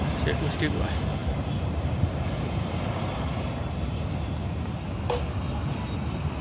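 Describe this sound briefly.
Twin-engine jet airliner at take-off power climbing away.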